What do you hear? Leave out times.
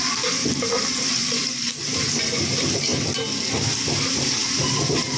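Minced garlic sizzling as it fries in hot oil in a stone-coated pot, with a cooking spoon stirring and scraping repeatedly across the bottom of the pot.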